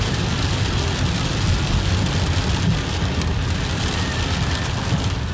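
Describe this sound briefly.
Rain on a car's windshield and roof heard from inside the moving car: a steady hiss over a low rumble of the car on the wet road.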